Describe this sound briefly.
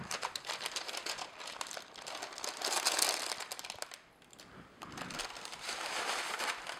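A sheet of paper crinkling and rustling as it is folded up around a pile of chopped dried and candied fruit, with many small crackles and clicks.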